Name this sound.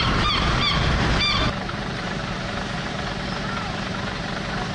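bus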